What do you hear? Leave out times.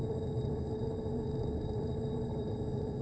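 Steady motor hum with a constant whine from a cable-camera trolley running along a wire, unchanging at a constant speed.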